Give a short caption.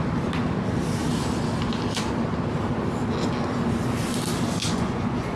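Self-adhesive vinyl sticker sheet being folded and pressed down by hand, giving a few brief crinkles and light taps over a faint steady hum.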